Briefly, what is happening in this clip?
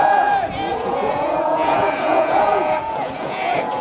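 A group of voices shouting cheers in the stands at a baseball game, several voices overlapping throughout.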